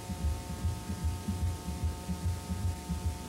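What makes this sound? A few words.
hum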